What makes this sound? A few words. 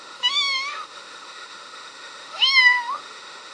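kitten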